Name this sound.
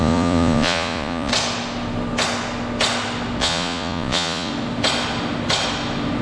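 hammer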